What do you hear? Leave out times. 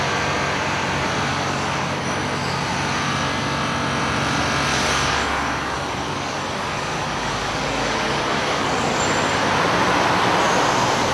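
Busy city street traffic: a steady rush of cars and trucks.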